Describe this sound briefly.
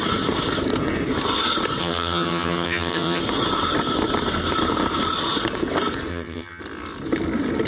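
Mountain bike rolling over a forest dirt trail: a steady rumble of tyres and wind, with frequent sharp clicks and rattles from the bike over bumps.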